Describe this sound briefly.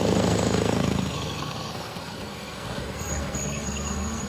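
Diesel engine of a Scania semi-truck pulling a container trailer, driving past.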